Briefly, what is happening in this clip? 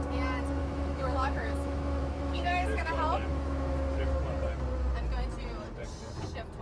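Steyr-Puch Pinzgauer 710K's 2.5-litre air-cooled four-cylinder engine running, heard from inside the cab as a steady drone under talking.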